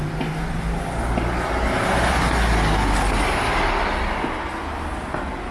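A road vehicle passing by, its engine rumble and tyre noise swelling to the loudest point about halfway through, then fading. Faint footsteps on the stairs tick through it.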